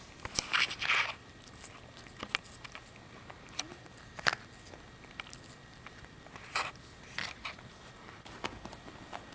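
A cat biting and clawing at a catnip ball on carpet: irregular crackles, rustles and sharp clicks, loudest in a burst a second or two in.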